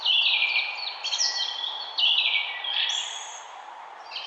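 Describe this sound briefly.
Chorus of several songbirds singing and chirping over one another in quick, overlapping high phrases and trills, over a steady faint background hiss.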